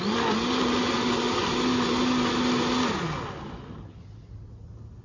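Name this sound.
blender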